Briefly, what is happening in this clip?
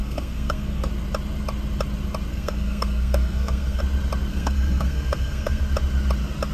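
A car's turn-signal indicator ticking in an even, steady rhythm over the low, steady hum of the idling engine.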